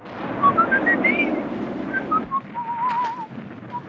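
A person whistling a short tune: a run of rising notes ending in an upward slide, then a few falling notes and a held, wavering note. A low background noise under the first half drops away about halfway through.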